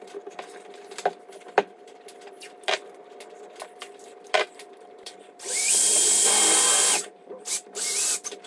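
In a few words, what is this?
drill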